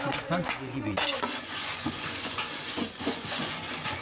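Wooden pestle pounding wild pear pieces in a metal pot, crushing the fruit: three sharp knocks in the first second or so, then a quieter, even noise.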